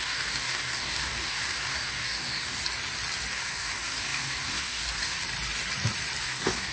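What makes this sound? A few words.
frying pan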